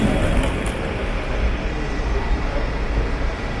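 Steady background traffic noise with a low rumble from cars moving and idling nearby.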